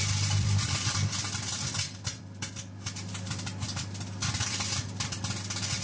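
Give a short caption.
Microwave oven clicks, starts with a short beep, and runs with a steady low hum.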